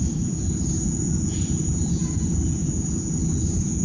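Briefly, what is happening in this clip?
Insects trilling.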